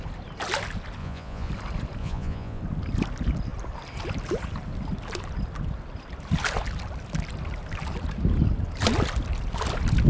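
Wind rumbling on the microphone, with a few brief scattered clicks and rustles, a little louder near the end.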